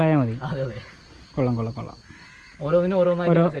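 A man talking in short phrases with pauses between them.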